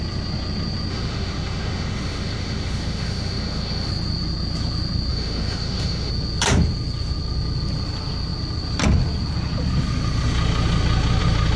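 Ford Ranger Wildtrak's 3.2-litre five-cylinder diesel idling with a steady low rumble, louder near the end, with two sharp knocks about six and a half and eight and a half seconds in. A thin steady high whine runs underneath.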